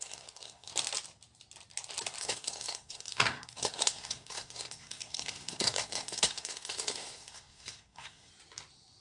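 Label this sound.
plastic bag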